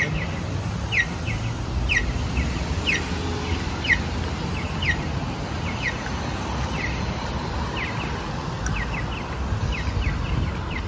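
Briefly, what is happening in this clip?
Accessible pedestrian crossing signal chirping during the walk phase.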